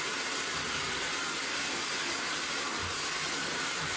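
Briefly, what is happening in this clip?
Hand-held hair dryer running steadily, blowing into a dog's thick coat.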